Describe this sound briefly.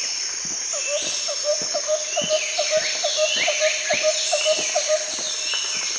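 Outdoor birdsong: several birds calling with short repeated and sliding high notes over a steady high-pitched insect drone.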